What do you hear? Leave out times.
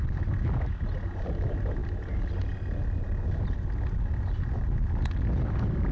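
Wind buffeting the microphone of a camera mounted on a moving recumbent trike: a loud, steady rumble with no let-up.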